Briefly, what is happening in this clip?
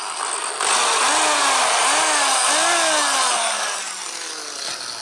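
Handheld electric drill running and boring into tyre rubber. Its motor pitch dips and rises as the load changes.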